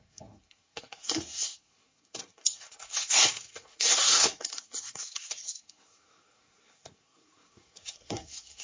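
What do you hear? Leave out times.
A folded pad rubbed briskly back and forth over the wax-coated wooden handle of an Opinel folding knife, buffing the wax in. It starts with a few scattered rubs and handling knocks.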